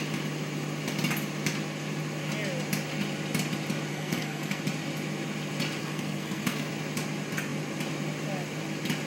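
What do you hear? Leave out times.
Ninja Foodi indoor grill running with a steady fan hum, while popcorn kernels pop inside it now and then in sharp, irregular pops.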